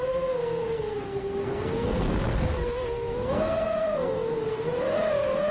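Quadcopter drone's motors and propellers whining steadily, heard through a camera mounted on the drone. The pitch sags a little, then rises sharply about halfway through and wobbles up and down near the end as the throttle changes.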